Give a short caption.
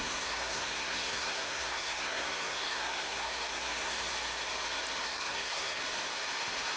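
Static hiss from a P-SB7 spirit box sweeping through radio stations: a steady rush broken by faint short choppy fragments.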